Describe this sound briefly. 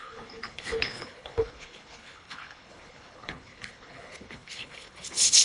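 Light clicks and knocks of small steel taps and dies being handled in a plastic tub of water.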